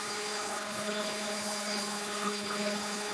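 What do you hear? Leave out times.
Electric random orbital sander running while sanding a cedar plank.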